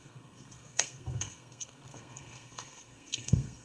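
Small miniature toy pieces being handled and fitted together: scattered light clicks and taps, with a couple of soft knocks against the table.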